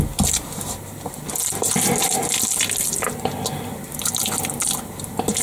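A spoon scooping moist nut roast mixture out of a plastic mixing bowl and dropping it into a loaf tin: soft wet squelching and scraping with scattered light clicks, and a knock right at the start.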